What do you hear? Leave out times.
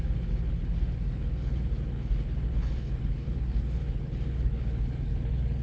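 Semi-truck diesel engine idling, a steady low rumble heard inside the cab.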